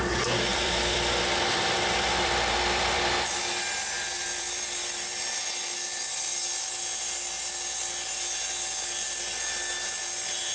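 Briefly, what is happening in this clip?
Table saw running and cutting through plywood, a loud steady saw noise that changes abruptly a few times as one cut gives way to the next.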